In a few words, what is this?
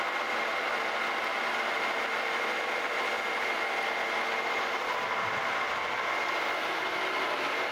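milling machine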